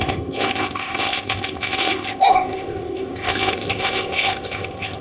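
Clear plastic wrap crinkling and crackling as it is peeled off in a long strip around an L.O.L. Surprise toy ball, in a string of irregular rustles. A short squeak comes about halfway through.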